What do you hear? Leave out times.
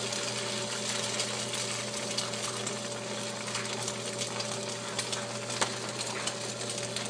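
Eggs frying in a nonstick pan: a steady sizzle with fine crackles, over a steady low hum.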